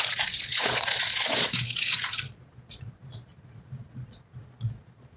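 A Donruss football card pack's wrapper being torn open and crinkled for about three seconds, then faint soft ticks of the cards being shuffled through by hand.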